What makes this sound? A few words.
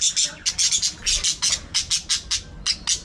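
budgerigar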